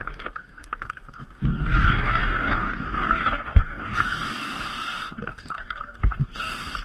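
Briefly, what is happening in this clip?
Scuba diver breathing through a regulator underwater.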